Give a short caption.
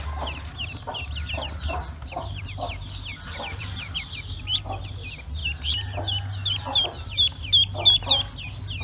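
Newly hatched ducklings peeping.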